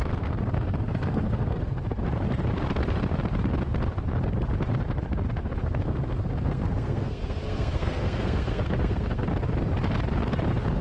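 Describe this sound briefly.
Kawasaki Versys 650's parallel-twin engine running steadily under way, with heavy wind noise buffeting the microphone.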